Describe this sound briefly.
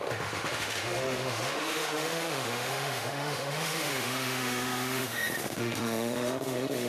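Rally cars at racing speed, one after another, each engine revving hard, rising in pitch and dropping back at every gear change.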